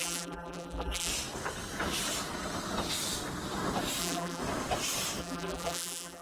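Romney, Hythe and Dymchurch Railway steam locomotive Northern Chief, a 15-inch-gauge 4-6-2 Pacific, drifting into the station with steam chuffing in regular bursts about once a second over the rumble of the train. The sound falls away near the end.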